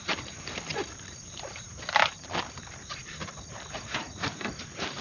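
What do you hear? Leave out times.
Cabbage heads being cut and handled: rustling and crunching of crisp leaves with small clicks, and three sharper snaps, the last the loudest.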